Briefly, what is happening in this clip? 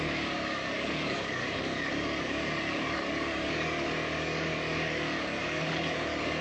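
Adventure motorcycle engine running steadily as the bike rides a rough, lumpy dirt trail.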